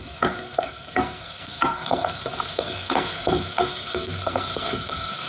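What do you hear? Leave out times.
Wooden spatula scraping and knocking against a nonstick pan as chopped onion, green chilli and tomato are stirred, in irregular strokes, over a steady sizzle of frying.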